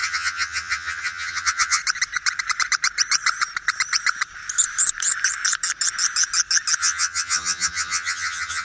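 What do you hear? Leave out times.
Recorded edible-nest swiftlet calls: a dense, rapid twittering chatter of high chirps with nothing in the low range. This is a swiftlet roosting lure ('suara inap') played to draw swiftlets in to roost.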